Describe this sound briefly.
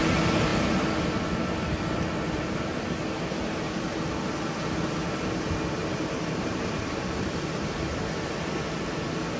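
Vlaming bulb harvester lifting tulip bulbs in heavy clay. Its sieving webs, rollers and drive make a steady mechanical rumble with a constant hum of a few steady tones.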